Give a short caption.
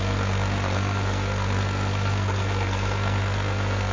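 New Holland 3630 tractor's diesel engine running steadily under load, working an 8-foot rotavator at full depth in first gear, with a low, even engine drone throughout.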